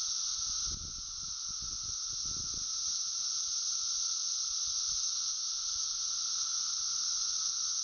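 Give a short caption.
Massed chorus of 17-year periodical cicadas (Magicicada).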